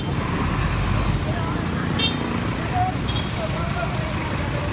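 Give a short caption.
Busy street traffic with a large diesel dump truck running close by, a continuous low rumble.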